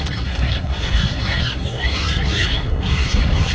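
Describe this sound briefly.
Spinning reel being cranked to bring in a small hooked fish, under a steady low rumble of wind on the microphone. Scattered high squeaks and chirps run throughout.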